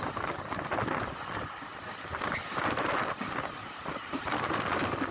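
Rushing wind on the microphone, held out of the window of a moving ÖBB class 5047 diesel railcar, mixed with the running noise of the train on the track; it swells and drops in gusts every second or so.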